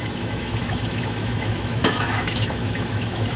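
Food being stirred in a mixing bowl with a spatula, the utensil scraping and knocking against the bowl a few times over a steady low hum.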